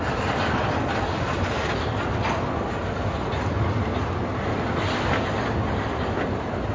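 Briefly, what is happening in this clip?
Double-stack intermodal well cars rolling past: a steady rumble of steel wheels on the rails.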